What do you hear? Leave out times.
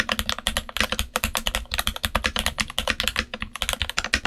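Redragon K530 mechanical keyboard with Gateron Milky Yellow switches, switch pads, felt and Cherry-profile ABS keycaps, typed on quickly and without pause.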